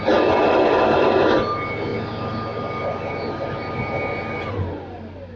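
Kirby Heritage II Legend 2HD upright vacuum running with a steady high whine over an airy rush, much louder for about a second and a half near the start. A little under four and a half seconds in it is switched off and the whine slides down as the motor spins down.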